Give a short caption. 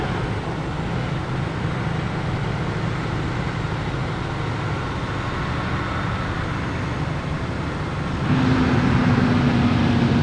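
Heavy haulage truck towing a transportable house.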